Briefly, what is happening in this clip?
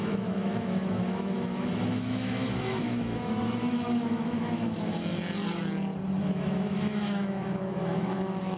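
A pack of Dirt Demon class dirt-track race cars running laps, several engines overlapping and rising and falling in pitch as the cars pass.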